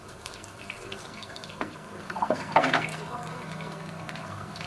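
Fermented black-grape wine and pulp splashing and dripping as it is poured from a jar and ladle onto a cotton straining cloth. The splashing is loudest for about a second near the middle.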